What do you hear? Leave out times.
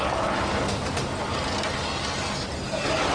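Long steel ladle stirring a huge wok of curry gravy over a steady hiss of cooking, with a few sharp metal knocks of the ladle against the pan.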